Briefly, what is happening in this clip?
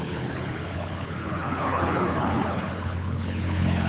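Motor vehicle engines running, their sound swelling and fading several times.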